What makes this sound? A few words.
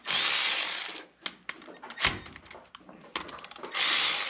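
cordless ratchet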